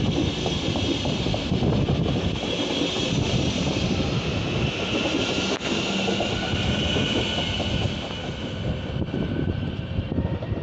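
Train running on the tracks close by: a loud, steady rumble of wheels on rails with rapid clatter and a hiss, easing slightly near the end.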